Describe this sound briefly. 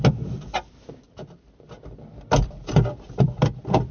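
Plastic interior trim being pried with a plastic spudger: irregular clicks, snaps and scraping as the rear-view mirror housing cover is worked down off its clips.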